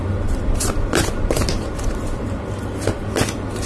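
A deck of tarot cards being shuffled and handled: a run of short, sharp card snaps at irregular intervals, the loudest a little over a second in.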